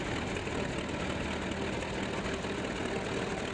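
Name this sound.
tractor engine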